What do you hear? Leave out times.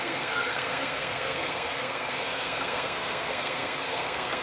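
Pot of beef and vegetable soup simmering: a steady hiss with soft bubbling and scattered small pops.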